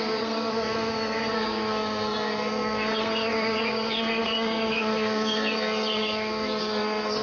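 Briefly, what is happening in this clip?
Bee fly (Bombylius) hovering while it feeds, its wings giving a steady, even-pitched buzz.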